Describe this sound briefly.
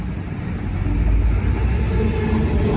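Sydney Trains electric train running.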